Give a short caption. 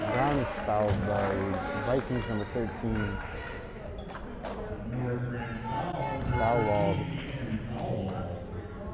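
A basketball bouncing on a hardwood gym floor during play, with indistinct voices of players and spectators calling out throughout.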